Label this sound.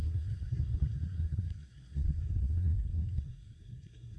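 underwater noise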